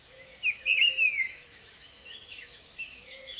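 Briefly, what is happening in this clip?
Birdsong.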